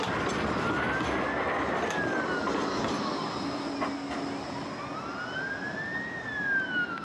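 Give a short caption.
Bombardier Flexity 2 tram rolling past close by on street track, a loud rushing with a few clicks from wheels and rails.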